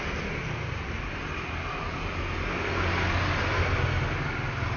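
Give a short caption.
Steady traffic noise from road vehicles.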